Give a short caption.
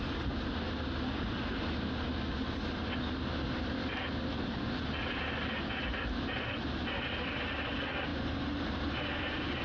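Cab noise of an ST45 diesel-electric locomotive running at about 100 km/h under full power: the diesel engine pulling hard at about 1500 rpm, with traction-motor and wheel-on-rail noise, and a brighter hiss that comes and goes several times.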